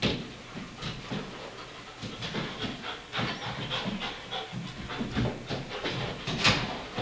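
Young Belgian Malinois panting in quick, irregular breaths, with one sharp tap about six and a half seconds in.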